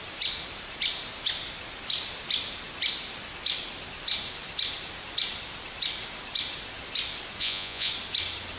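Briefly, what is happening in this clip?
Three-toed woodpecker calls.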